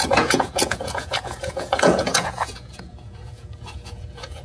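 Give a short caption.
Hand work on a Jeep's dash parts.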